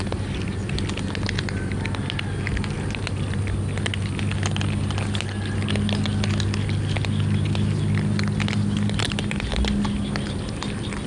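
Several cats crunching dry kibble: a dense, irregular run of small crisp crunches and clicks. A low steady hum sits underneath and fades out near the end.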